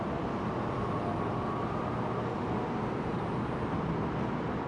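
Taiwan High Speed Rail 700T trainset pulling slowly into the platform: a steady rolling rumble, with a faint high whine briefly about a second or two in.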